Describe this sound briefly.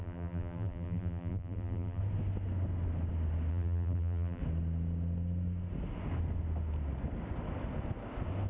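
Nissan 350Z's V6 engine running hard on a canyon run.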